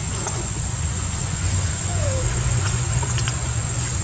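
Outdoor ambience: a steady high insect drone over a low rumble, with two short falling animal calls, one at the start and one about halfway through.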